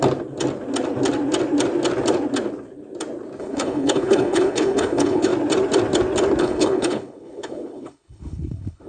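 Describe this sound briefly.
Bernette sewing machine running in spells during free-motion quilting, the needle stitching as a fast even ticking over the motor's hum.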